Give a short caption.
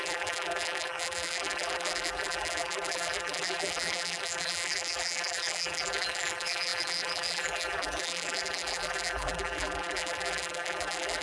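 River water flowing steadily over the shallows.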